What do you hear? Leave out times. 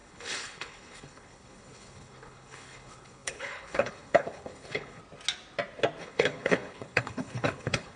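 Metal clinks, taps and knocks as an automatic-transmission oil pan and its loosely fitted bolts are handled and pushed up into place against the gearbox.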